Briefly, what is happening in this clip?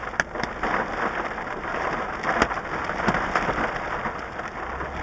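Hail and heavy rain pelting a parked car's roof and windshield, heard from inside the car: a dense, steady drumming full of sharp individual impacts.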